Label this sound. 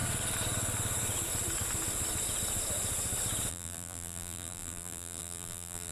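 microphone rumble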